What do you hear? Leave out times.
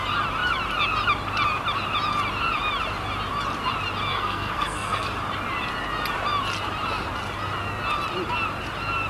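A large flock of birds calling continuously, many short calls overlapping into a dense chatter.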